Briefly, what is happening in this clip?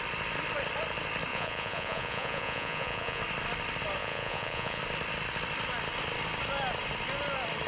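Tandem paramotor's backpack engine and propeller running steadily in flight, a constant drone.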